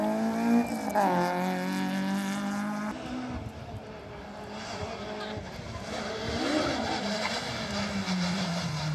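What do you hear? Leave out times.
Rally car engines at hard throttle: a rally car accelerating out of a hairpin with its revs climbing and dropping back through quick gear changes.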